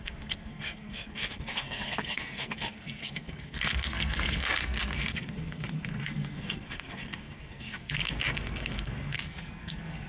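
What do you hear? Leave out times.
Close-up eating noises: slurping and chewing of spicy cup noodles, and the crinkling and tearing of plastic snack wrappers.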